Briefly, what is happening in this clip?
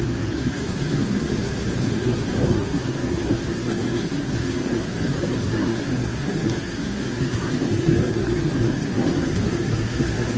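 Heavy rain pouring steadily onto a flooded street and parked cars during a thunderstorm.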